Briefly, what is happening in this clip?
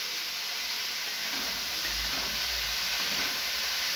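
Chopped green chillies sizzling in hot mustard oil in a metal kadhai as a spatula stirs them, a steady frying hiss.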